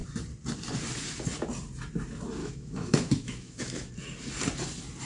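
Cardboard shipping box being opened by hand: packing tape peeled and cardboard flaps scraped and bent, in irregular scratchy strokes with a sharp knock about two and a half seconds in.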